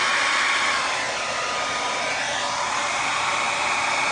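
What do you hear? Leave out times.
Hand-held hair dryer blowing steadily: a rush of air with a thin whine that wavers slightly in pitch.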